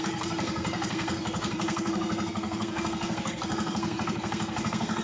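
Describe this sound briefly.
Outrigger fishing boat's engine running steadily at an even pitch.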